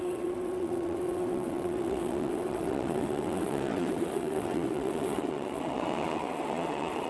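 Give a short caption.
Freight train of tank wagons running through a station at speed.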